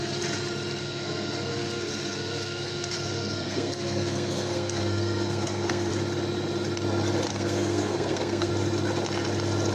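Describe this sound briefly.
TabyPressen Type 55 screw oil press running as it presses mongongo nuts: its electric motor drives the pressing screw with a steady hum made of several even tones, and a few faint clicks.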